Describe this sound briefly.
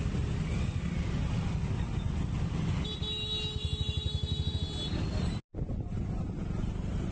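Motorcycle engine running close by with a steady fast pulse, in jammed city traffic.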